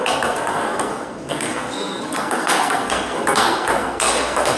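Table tennis ball clicking off bats and the table in a rally, one bat faced with Sauer & Tröger Hass 2.1 mm short-pimple rubber. Quick sharp hits, about two to three a second, with a brief lull about one and a half seconds in.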